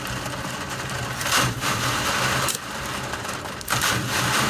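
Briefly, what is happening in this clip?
Shovelfuls of soil and rocks tossed onto a slanted wire-mesh sifting screen.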